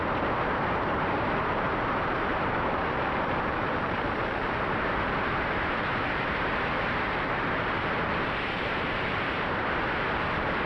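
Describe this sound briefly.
Radio-controlled model airplane's motor and propeller, heard from on board: a soft whine that rises and falls in pitch as the plane taxis.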